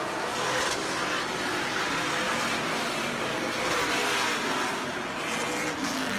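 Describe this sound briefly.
A pack of late model stock cars racing, their V8 engines running loud throughout. Engine pitch rises and falls again and again as the cars pass close by and brake and accelerate through the turns.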